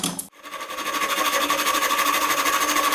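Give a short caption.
Hand saw cutting back and forth through a maple handle blank held in a vise, in runs of quick rasping strokes broken by short pauses, making a row of relief cuts.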